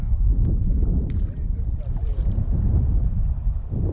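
Wind buffeting the microphone in a steady low rumble, with faint voices and a couple of light clicks in the first second or so.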